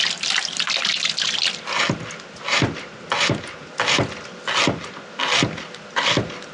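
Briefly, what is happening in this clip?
Kitchen knife cutting salad vegetables on a wooden cutting board.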